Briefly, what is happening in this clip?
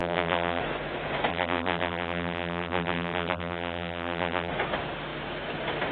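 Wheels of a passing container freight train clicking over rail joints: sharp clicks, often in quick pairs, over a steady rumbling hiss, heard from a distance.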